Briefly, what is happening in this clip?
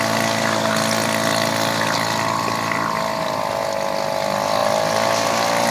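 Electric RC speedboat's brushless motor whining steadily as the boat runs across the water at speed.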